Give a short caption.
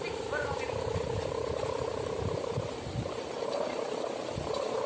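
Kite hummer (sendaren) on a large flying kite, droning at one steady pitch that swells and fades as the wind pulls on the kite.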